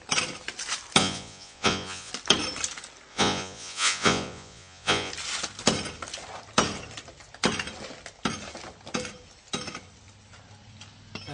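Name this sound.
knocking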